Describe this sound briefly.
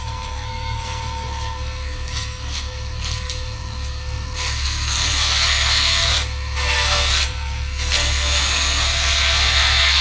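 Electric hair trimmer running with a steady buzz, growing louder and harsher in passes as the blade cuts against the scalp.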